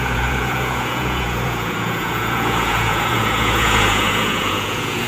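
Engine of a log-laden Mitsubishi light truck running as it drives up close, swelling to its loudest about three and a half seconds in and then easing off.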